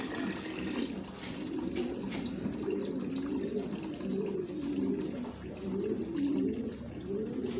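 Fenugreek brew being poured from a pot into a bucket of water, the seeds held back at the rim: a steady splashing pour that foams the water.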